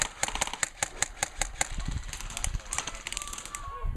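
Airsoft electric rifles firing on full auto in rapid bursts of sharp snaps, several a second: a long burst at the start and a shorter one about three seconds in.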